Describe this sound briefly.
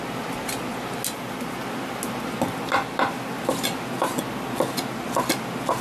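Kitchen knife slicing a halfbeak (sayori) fillet into thin strips on a wooden cutting board.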